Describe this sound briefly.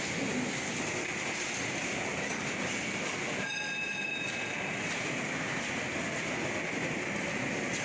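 Steady, loud machinery noise around a large stator coil winding machine at work, an even rush with a constant high hiss.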